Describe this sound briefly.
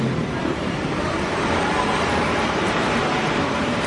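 Steady road traffic noise, a constant loud rumble and hiss with no breaks.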